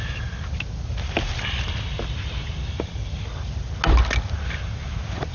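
An axe splitting a short, dry, straight-grained stick of ash into kindling, driven with the heel of the bit. One sharp crack with a quick second knock comes about three and a half seconds in, and a few faint wooden ticks are heard around it.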